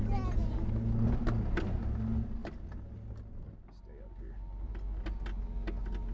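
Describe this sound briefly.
Land Rover Discovery II's V8 running at a slow crawl, heard from inside the cab, with frequent knocks and rattles as the truck works over a rocky trail.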